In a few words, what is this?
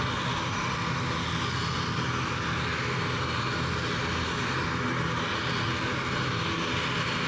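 jet engines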